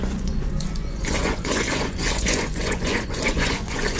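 A whole fish rubbed hard back and forth on a rough concrete floor to scrape off its scales: a quick run of gritty scraping strokes that starts about a second in.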